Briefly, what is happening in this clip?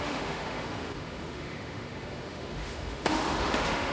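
Tennis ball impacts.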